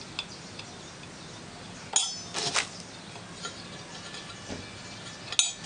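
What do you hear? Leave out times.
Metal-on-metal clinks and taps from handling the cast-iron drive pulley of a South Bend lathe and a hex key while working the pulley's set screw: scattered light taps, with a few sharper clinks that ring briefly.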